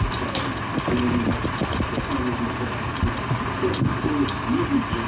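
Light, irregular taps and clicks of a kitten's paws and claws on a hardwood floor as it pounces at a wand toy.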